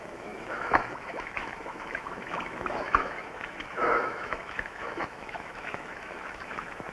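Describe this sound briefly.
Liquid being poured back into a wooden barrel in short splashes, with light knocks of wood and a vessel against the barrel's rim.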